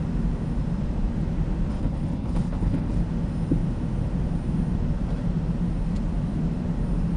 Sint-Jans-Molenbeek, Belgium - Tram manoeuvres at the tram station
This is the sound of a tram being slowly driven out of the tram station, then re-oriented and driven back in along a different set of tracks, to a different bay. This is a beautiful street to hear many sounds of the trams - not only their movement in and out of the station, but also the sounds of cars passing over the tracks that the trams use, creating rhythmic patterns. Recorded with onboard EDIROL R09 microphones, with a little bit of space before the tram approaches, to get a sense of the ambience of the space.